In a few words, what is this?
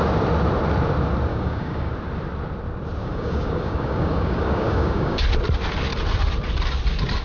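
wind noise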